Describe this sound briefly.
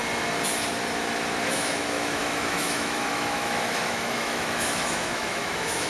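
TYM1050Y hot foil stamping and die-cutting press running in production.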